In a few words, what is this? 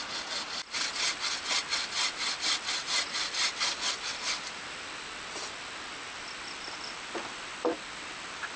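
chisel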